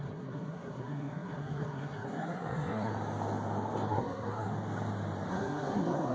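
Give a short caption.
Road traffic passing on a street.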